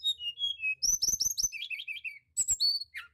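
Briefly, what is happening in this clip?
Male hill blue flycatcher singing continuously in fast, varied phrases of high whistles, sweeping notes and quick trills, separated by short gaps, with a few sharp clicks in between.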